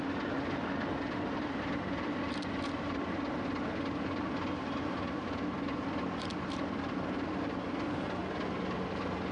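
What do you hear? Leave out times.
Steady drone of ship engines and machinery running during berthing, with a constant low hum and a few held tones.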